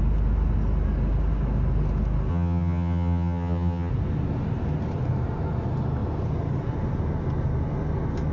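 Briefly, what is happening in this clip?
Steady low rumble and hum of a V/Line diesel passenger train running, heard from inside the carriage as it pulls through a station.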